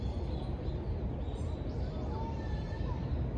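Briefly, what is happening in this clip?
City park ambience: a steady low hum of distant traffic, with faint far-off voices and a few bird chirps over it.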